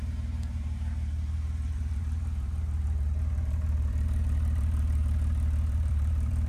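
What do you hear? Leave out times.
1970 Mercedes-Benz 280SL's 2.8-litre straight-six idling steadily after a cold start.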